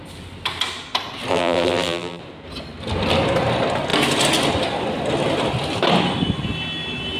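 Sliding window panes pushed along their tracks: a couple of clicks about half a second in, then two long sliding runs.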